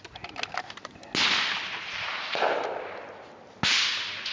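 Two loud rifle shots about two and a half seconds apart, each a sharp crack followed by a long rolling echo that fades over a second or two, with a fainter crack between them.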